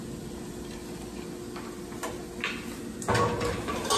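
Kitchen knife and wooden cutting board being handled after chopping onions: a few light clicks, then a louder clatter of knocks in the last second.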